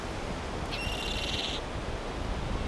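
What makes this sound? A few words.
gull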